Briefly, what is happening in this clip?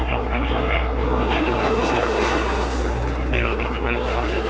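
In-car sound of an Outlaw Late Model race car's V8 engine under race load, its pitch swelling and sagging with each straight and corner.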